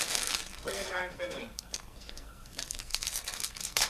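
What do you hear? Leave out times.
Foil trading-card packs crinkling and tearing as they are handled and opened by hand, in scattered short, sharp rustles with cards sliding between them.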